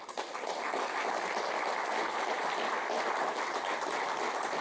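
Audience applauding, many hands clapping together; it starts about a third of half a second in, builds quickly and holds steady, easing off slightly near the end.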